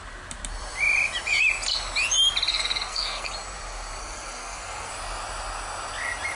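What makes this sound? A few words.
songbird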